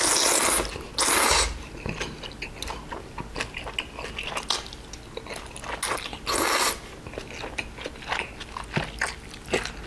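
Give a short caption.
Close-up eating sounds: chewing, crunching and wet mouth noises as cold udon noodles and kimchi are eaten. There are several short, loud bursts of noodle slurping.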